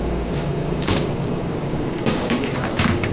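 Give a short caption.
Scattered knocks and clatters of bakery work, irregular and sharp, some in quick clusters, over a steady low background hum.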